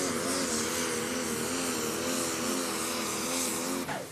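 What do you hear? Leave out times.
Turbocharged diesel engine of a John Deere Pro Stock pulling tractor at full throttle, hauling the sled, its note wavering up and down under load.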